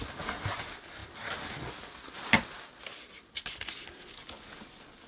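Paper and cardboard packaging rustling and being handled as a framed painting is unwrapped and lifted out, with a sharp tap about two seconds in. The handling dies away near the end.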